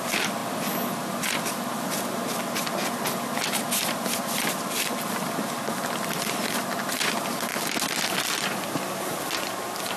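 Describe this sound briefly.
Newspaper pages crinkling and rustling faintly in short scattered crackles as cats shift on them.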